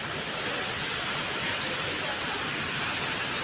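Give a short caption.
Heavy rain pouring steadily, a dense even hiss of downpour.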